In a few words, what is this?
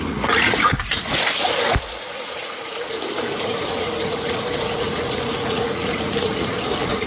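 coolant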